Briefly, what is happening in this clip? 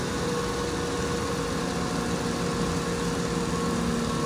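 Garbage truck's diesel engine running.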